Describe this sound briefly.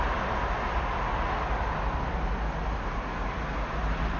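Dense road traffic: a steady wash of engine and tyre noise from many passing cars with a deep rumble underneath.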